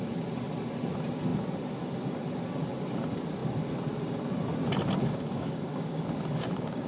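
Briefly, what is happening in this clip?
Inside a vehicle's cabin while driving slowly on an unpaved dirt road: a steady low rumble of engine and tyres, with a few sharp clicks and rattles scattered through it.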